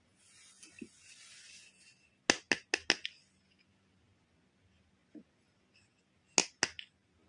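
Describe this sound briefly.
Small plastic toy medicine bottle handled close to the microphone: scattered sharp plastic clicks and taps.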